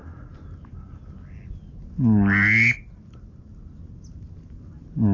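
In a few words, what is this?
duck call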